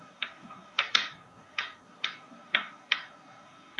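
Chalk writing on a blackboard: a faint string of short, irregular taps and scrapes, about a dozen in all.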